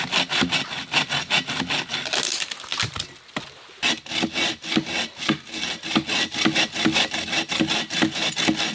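Bow saw cutting through a log by hand in quick, rhythmic back-and-forth strokes. There is a brief pause about three seconds in, and the strokes are loudest just before they stop abruptly near the end.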